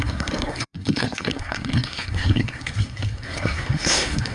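Scattered light clicks and wet rustling of Indian mackerel being picked out of a nylon fishing net and dropped onto the pile of fish in a wooden boat. The sound cuts out briefly about a second in.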